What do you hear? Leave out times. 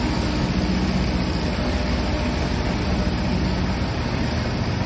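Steady street traffic noise with a low, constant engine hum.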